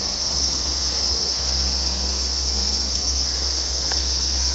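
Steady high-pitched background drone over a low hum, with no distinct handling sounds.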